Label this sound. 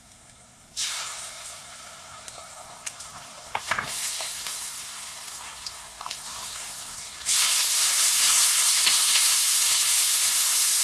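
stir-frying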